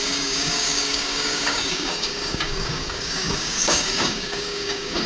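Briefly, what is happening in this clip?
Mercedes-Benz side-loading refuse truck's automatic arm lifting and tipping a wheelie bin. The hydraulics whine, stepping up and down in pitch as the arm moves, over the idling engine and a hiss. There are a few knocks as the bin is emptied.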